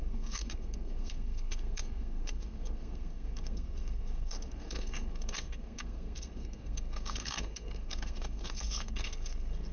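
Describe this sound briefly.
Small scissors snipping at a clear plastic pouch, with the plastic crinkling: irregular sharp snips and clicks.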